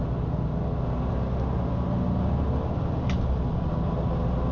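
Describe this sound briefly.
Iveco Urbanway 18 articulated city bus standing at a stop with its engine running.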